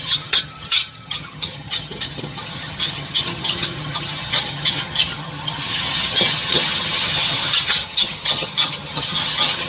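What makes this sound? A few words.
street traffic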